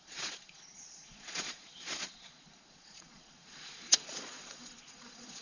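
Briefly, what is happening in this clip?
Dry bamboo debris and leaf litter rustling in three short swishes.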